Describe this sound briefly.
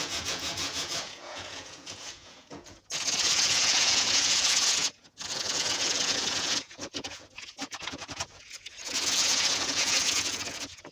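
Raw chipboard edge of a laminate worktop being hand-sanded with a green abrasive pad, knocking off loose chips.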